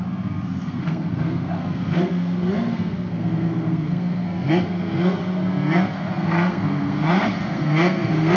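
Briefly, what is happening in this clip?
A pack of standard saloon race cars running on a dirt speedway oval, many engines at once. Their revs rise in repeated overlapping sweeps as the cars accelerate.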